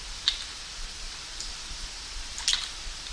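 A handful of short, sharp clicks from a computer mouse and keyboard while working the software, over a steady low electrical hum picked up by the microphone.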